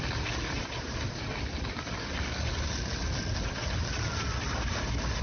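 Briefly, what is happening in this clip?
Fire apparatus engines and pumps running steadily, a low rumble under a continuous hiss.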